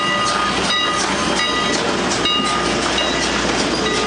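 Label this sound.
steam train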